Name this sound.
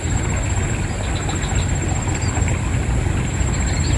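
birds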